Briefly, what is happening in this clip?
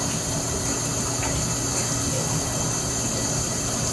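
Steady hum and hiss of a running distillation column and its pumps, with a watery, pump-like quality.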